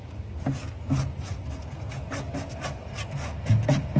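A hand stirring and rubbing damp mammoth clover seed in a plastic bucket: faint, irregular scraping and rubbing against the plastic. The seed is too wet and clumps together.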